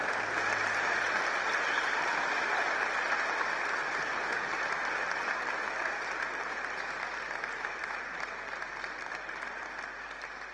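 Audience applauding with steady clapping that slowly fades out near the end.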